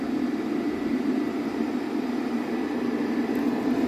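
Cooling fans of a custom charger case running steadily: a constant rush of air with a faint steady high tone in it.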